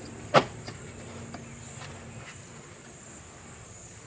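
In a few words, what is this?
fan shroud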